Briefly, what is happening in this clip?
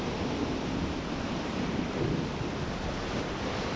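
Whitewater river rapids rushing and splashing around an inflatable raft, a steady, loud rush of water.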